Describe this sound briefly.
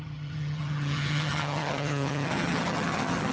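Crop-duster airplane flying low overhead.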